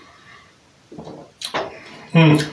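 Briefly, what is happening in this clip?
A man drinking from a glass.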